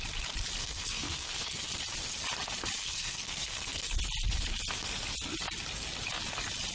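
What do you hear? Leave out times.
Pieces of fish frying in bubbling oil in a skillet: a steady sizzle, with scattered small clicks and pops.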